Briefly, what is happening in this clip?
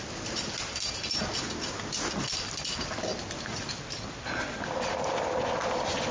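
Metal climbing gear, carabiners and cams racked on a harness, clinking and jangling in a run of light clicks as the gear is handled.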